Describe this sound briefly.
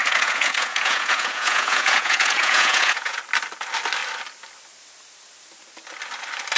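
Hard snail shells clattering and grinding against each other and the stainless steel tray as hands scrub the snails in water.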